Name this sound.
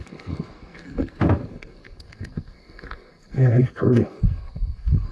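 insects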